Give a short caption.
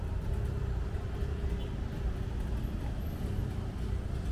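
Steady road-traffic noise: a continuous low rumble of cars passing on the road, with indistinct voices of people nearby.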